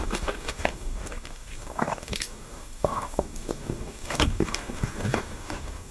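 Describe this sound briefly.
A person chewing and biting forkfuls of yogurt tantuni, chopped meat in a yogurt sauce, with many small sharp mouth clicks and smacks.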